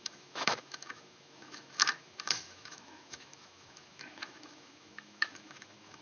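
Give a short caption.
Irregular small metal clicks and ticks from a lock pick working the pins of an Ilco pin-tumbler lock cylinder with a Yale keyway, under tension from a tension wrench. The clicks are scattered.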